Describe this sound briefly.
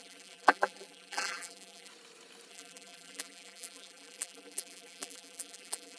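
Scattered sharp clicks and clinks of small hard objects being handled.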